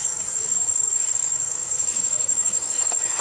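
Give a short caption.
Insects droning steadily on one high pitch.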